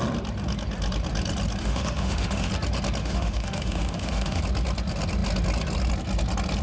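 High-performance powerboat engines idling at the dock: a steady, deep, choppy rumble that holds an even level.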